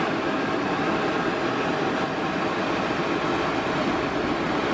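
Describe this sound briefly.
Dryer blowers of a Ceccato Aries rollover car wash running, a loud steady rush of air.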